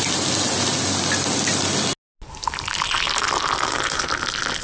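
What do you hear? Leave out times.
Noodles frying in a metal pan, with a light sizzle and the occasional scrape and tap of a metal spatula as they are stirred.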